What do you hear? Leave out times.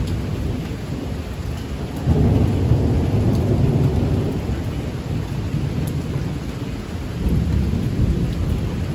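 Thunder from a severe thunderstorm rumbling in several long rolling swells over steady rain.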